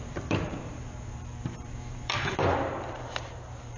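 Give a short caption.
Handling noise of drain parts on a table: a few knocks and clicks as a metal sink basket strainer and plastic drain tubing are set down and picked up.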